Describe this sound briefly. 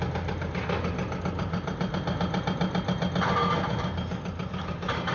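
Diesel engines of large Hitachi tracked excavators running steadily, with clattering knocks of rock being dug and broken by buckets and hydraulic breakers.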